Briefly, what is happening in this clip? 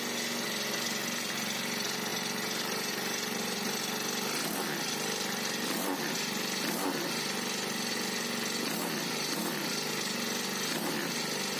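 30cc four-stroke mini petrol engine running unloaded with its clutch removed, steadily, its pitch wavering slightly up and down. It is the first run after sitting unused for seven or eight months.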